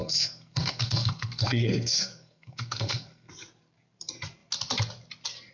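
Computer keyboard typing: quick runs of keystrokes in three short bursts, with brief pauses between them.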